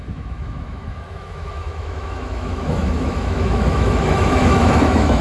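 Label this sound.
freight train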